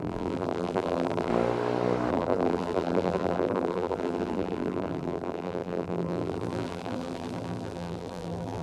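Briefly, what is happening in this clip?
Piston engine and propeller of a taxiing motorglider running at low power, the engine note shifting up and down as it moves.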